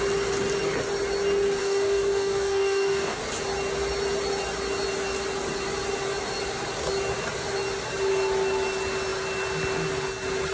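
Pressure washer running, a steady hum with the hiss of its spray.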